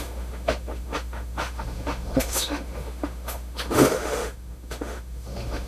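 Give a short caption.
Janchi guksu noodles being slurped up from the broth, with several wet slurps and lip smacks.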